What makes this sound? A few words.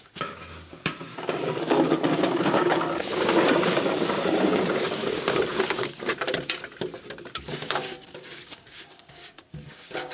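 water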